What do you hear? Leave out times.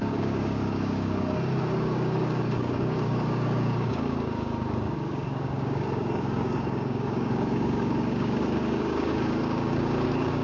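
Kawasaki KLR650's single-cylinder four-stroke engine running as the motorcycle rides along, its pitch stepping up and down with throttle and gear changes.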